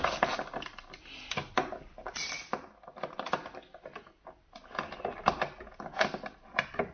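Hand-held 10 mm socket driver unscrewing the rear light's retaining bolts: a run of small, irregular metal clicks and taps. A brief metallic ring about two seconds in.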